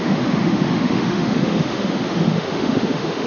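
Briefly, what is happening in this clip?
Flooded Otava river rushing through rapids and over a weir: a steady noise of fast water.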